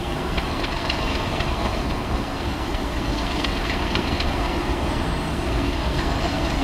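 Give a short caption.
BR Class 37 diesel locomotive approaching slowly.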